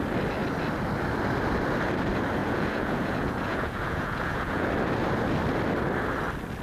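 Airflow rushing over the microphone of a small onboard camera on a radio-controlled model plane in flight: a steady rush that swells and eases, dropping off near the end.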